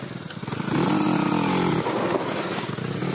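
Motorcycle engine running under way. It revs up and gets louder about a second in, then holds a fairly steady pitch.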